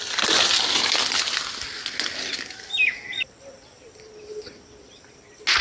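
Mango tree leaves and twigs rustling and snapping as fruit is pulled from a branch by hand, with a short bird chirp about two and a half seconds in; it then goes nearly silent for about two seconds before handling noise returns near the end.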